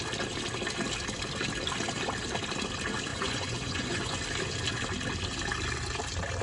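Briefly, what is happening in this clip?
Panasonic NA-FD10X1HRM top-load washing machine in its wash cycle.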